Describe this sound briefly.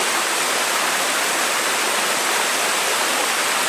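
Steady rush of a bush creek's running water and small falls over sandstone rock pools.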